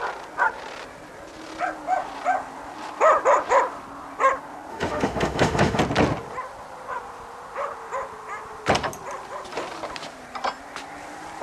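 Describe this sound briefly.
Dogs barking in repeated short bursts.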